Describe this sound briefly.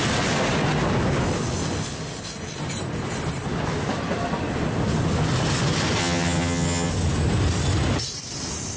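Freight train cars rolling past close by, steel wheels clattering over the rails in a steady rumble, with short high-pitched wheel squeals a few times.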